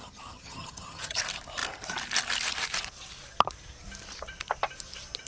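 Stone pestle scraped and rolled over wet paste on a flat grinding stone (sil-batta), a gritty crunching scrape that is densest through the middle, followed by a sharp stone-on-stone knock about three and a half seconds in and a few lighter clicks.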